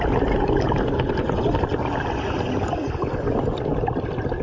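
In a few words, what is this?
underwater bubbles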